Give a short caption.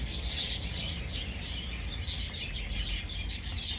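Small birds chirping and twittering continuously, over the soft crunching of a young rabbit chewing a leaf.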